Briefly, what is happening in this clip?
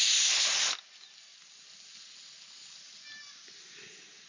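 Hissing from cooking on the fire.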